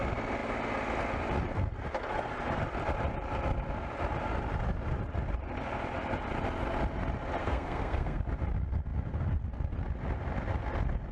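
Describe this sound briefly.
Triumph Explorer motorcycle's three-cylinder engine running as the bike is ridden, its note rising and falling with the throttle over a heavy low rumble.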